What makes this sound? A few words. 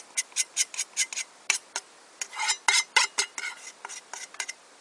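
utensil on bowl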